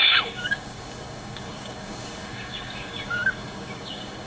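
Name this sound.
corella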